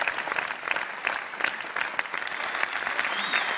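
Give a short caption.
Large audience applauding steadily and loudly for a sustained stretch.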